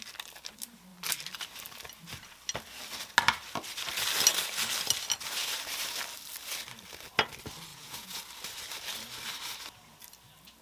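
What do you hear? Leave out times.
Paper towel crinkling and rustling as it is pressed onto raw beef slices to blot off the blood. It is preceded by a sharp click as a plastic food container is handled and opened, and followed later by a few light clicks and taps from the plate and squeeze bottle.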